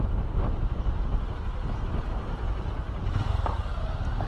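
Steady low rumble of outdoor city street noise, the hum of surrounding road traffic.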